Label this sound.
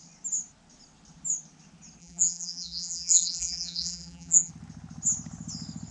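nestling birds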